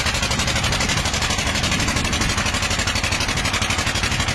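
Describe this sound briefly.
Dompeng diesel engine running steadily and loudly, driving the water pump of a land tin mine, with an even hiss above its low drone.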